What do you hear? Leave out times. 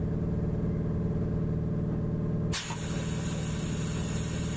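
Inside a Toyohashi Railway 1800 series electric train.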